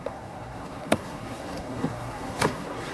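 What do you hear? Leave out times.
Sharp clicks and knocks of a metal socket tool and hard plastic parts being handled around the heater blower housing under a car dashboard.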